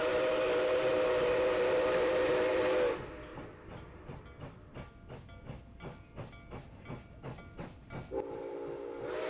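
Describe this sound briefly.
Nickel Plate Road 765, a 2-8-4 Berkshire steam locomotive, sounding its chime whistle as it pulls away: two long blasts, a short one and another long one, the pattern of a grade-crossing signal. Each blast is several notes together, with a hiss of steam. Between the blasts come the locomotive's exhaust chuffs, quickening as the train gathers speed.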